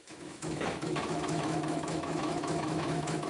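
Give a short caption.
CNY computerized home embroidery machine stitching at speed: a steady mechanical hum with a fast, even needle rhythm.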